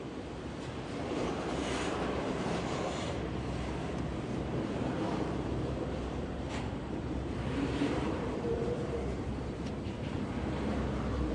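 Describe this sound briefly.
Double-stack intermodal container train rolling steadily past, a continuous rumble of steel wheels on rail with occasional knocks from the cars.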